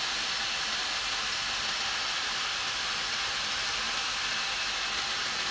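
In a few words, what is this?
power drill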